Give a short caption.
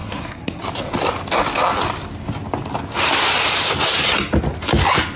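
A cardboard box being opened by hand: flaps torn and pulled open with scattered knocks and crinkles.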